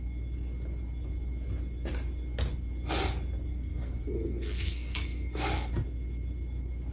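Metal spoon spreading ricotta cheese in a square pan: a few soft scrapes and light taps, the two longest about two and a half and five seconds in, over a steady low hum.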